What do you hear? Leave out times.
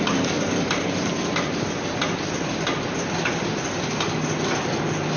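Plastic-bag printing machinery running.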